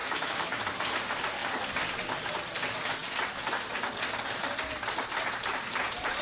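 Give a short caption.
Audience applauding steadily, a dense patter of many hands clapping, with some crowd talk underneath.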